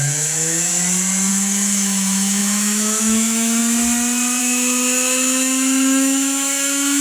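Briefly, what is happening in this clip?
Small reed-switch-triggered pulse motor spinning up from rest.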